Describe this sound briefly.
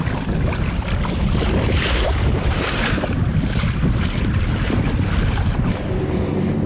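Wind buffeting the microphone over waves on the sea around a fishing kayak, with a few small knocks.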